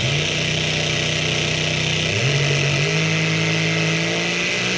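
The 1200-horsepower engine of a 1953 Studebaker replica drag car running hard on a drag run, heard from inside the cockpit: a steady drone that steps up in pitch twice, about a third of a second in and again just before halfway.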